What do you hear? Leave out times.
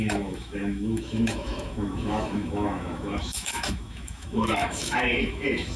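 Sharp clicks and crackles of fingers picking at a hard-to-open plastic CD package.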